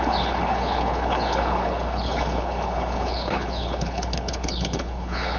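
Birds chirping repeatedly over a steady low hum, with a few sharp clicks in the second half as the buttons of a door intercom keypad are pressed. The hum cuts off shortly before the end.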